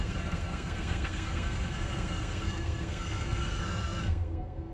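Power steering pump on a 2006 Chevrolet Impala with the engine running, making a loud, steady whine while the system still has air in it after a steering rack replacement. The whine stops abruptly about four seconds in, leaving a low engine rumble.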